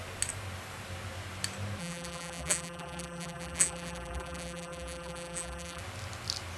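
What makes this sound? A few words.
spoon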